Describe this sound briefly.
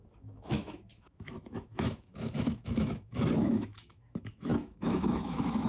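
A cardboard shipping box being cut open with a box cutter: the blade scraping along the taped seam with clicks, knocks and rubbing of cardboard.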